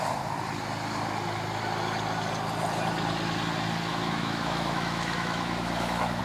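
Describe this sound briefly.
An engine's low drone, most likely a passing motor vehicle, steady in pitch and growing gradually louder.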